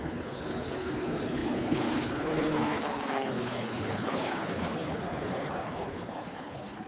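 A Lockheed P-38 Lightning's twin Allison V-12 engines and a single-engine aerobatic plane flying past together. The engine note is loudest two to three seconds in and drops in pitch as they go by, fading into a broad rush of prop and engine noise.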